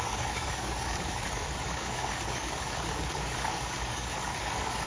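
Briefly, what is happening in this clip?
Steady splashing of water pouring from a pipe into a koi pond, with a low, constant hum underneath.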